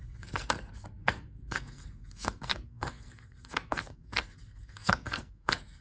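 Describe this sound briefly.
A deck of oracle cards being shuffled by hand.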